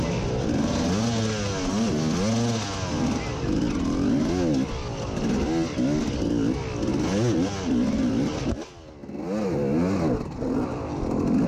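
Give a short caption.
KTM enduro motorcycle engine heard from a camera on the bike, revving up and down in quick throttle bursts as it picks its way over rocks.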